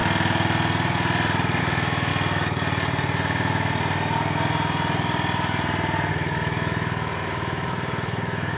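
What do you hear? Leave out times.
Small engine of a machine pulling a no-till seed planter, running steadily.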